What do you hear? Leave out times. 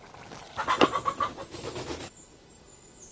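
A spatula scrapes and taps against a pot as a thick chicken curry is stirred.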